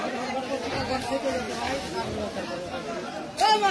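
Several people talking over one another, with one loud, high call near the end.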